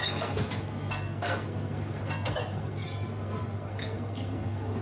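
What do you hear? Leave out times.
Buffet-area ambience: scattered clinks and knocks of crockery and cutlery.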